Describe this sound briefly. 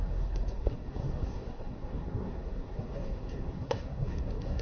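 Small carving knife paring fine detail cuts in basswood: light, scattered scraping ticks as thin slivers are shaved off.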